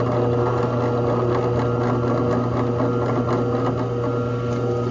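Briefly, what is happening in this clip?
Scroll saw running steadily, its thin spiral blade cutting a sheet-metal panel.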